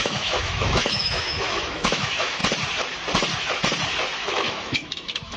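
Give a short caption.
A string of handgun shots fired at a steady pace through a course of fire, each a sharp report from the range.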